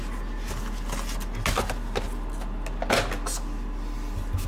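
Handling noise of empty cardboard collection boxes being moved off a tabletop: a few short knocks, the loudest about three seconds in.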